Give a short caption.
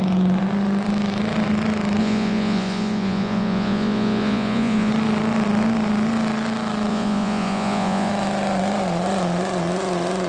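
Diesel pickup truck's engine running hard under full load as it pulls a weight-transfer sled.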